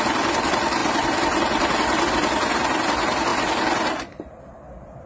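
Jaguar mini compact sewing machine running steadily at speed while sewing a decorative design stitch, then stopping abruptly about four seconds in.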